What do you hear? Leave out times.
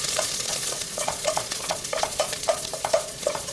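Sliced shallots sizzling in hot vegetable oil in a pot.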